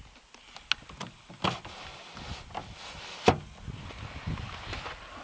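A car's rear door and its trim being handled: a string of clicks and knocks, the loudest about three seconds in, over an uneven low rumble.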